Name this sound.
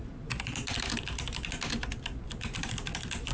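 keyboard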